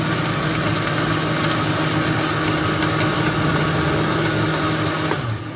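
Electric countertop blender motor running at a steady pitch while blending a drink, then switched off with a click about five seconds in.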